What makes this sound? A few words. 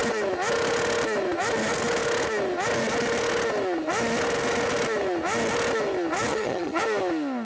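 motorcycle engine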